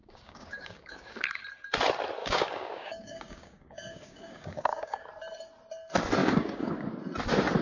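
Shotgun fired twice about a second apart near the end, at a bird flushed from the dog's point; the bird is downed. A first loud burst of noise comes about two seconds in.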